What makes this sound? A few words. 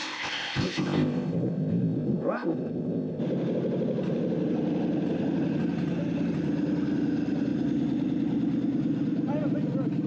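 car engine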